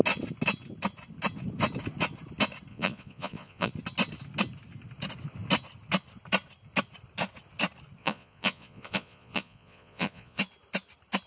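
Thin steel rebar rod jabbed repeatedly down into wet concrete around an iron angle-iron fence post, clinking against the metal about two to three times a second, with a duller low sound under the strokes in the first half. This is rodding the concrete to drive out air so it settles.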